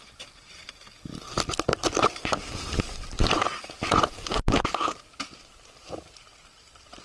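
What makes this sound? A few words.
rescue sled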